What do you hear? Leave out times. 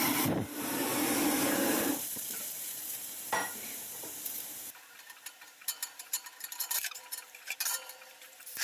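Handheld gas torch burning with a steady hiss as its flame toasts oak staves.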